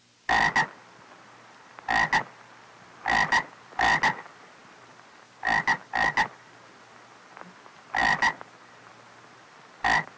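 A frog croaking: about nine short, loud croaks at uneven intervals, most of them quick doubled calls, over a steady faint hiss.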